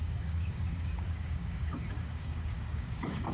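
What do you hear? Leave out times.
Steady high-pitched insect chorus over a low rumble, with about seven sharp knocks and taps scattered through.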